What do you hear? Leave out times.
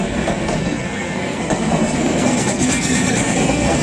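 LHB passenger coaches of an express train passing close by at speed without stopping.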